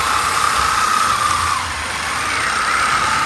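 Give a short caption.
Remote-controlled electric aircraft tug whining as it tows and turns a Cub on 35-inch, 3 PSI bush tires. The motor's pitch wavers up and down with speed over a steady hiss.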